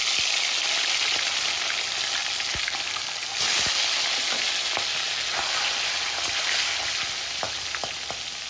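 Fish pieces frying in hot mustard oil in a kadhai: a loud sizzle that starts abruptly as the fish goes in, grows louder again about three and a half seconds in as more pieces are added, then slowly dies down, with a few light taps of a spatula against the pan.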